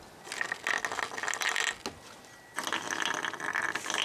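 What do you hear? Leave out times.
Homemade ice Euler's disc spinning and wobbling on a concave sheet of ice in a pie pan: a fast clattering rattle of ice on ice.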